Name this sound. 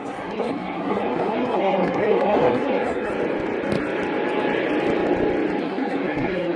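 outdoor ambience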